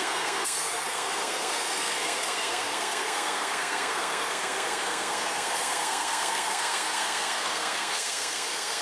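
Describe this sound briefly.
GWR Class 158 diesel multiple unit running along the platform with loud wheel-on-rail noise.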